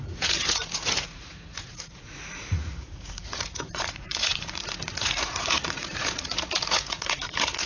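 A foil trading-card pack, a 2020 Panini Contenders Football hobby pack, being torn open and its wrapper crinkled by gloved hands: faint, irregular crackles and short rips.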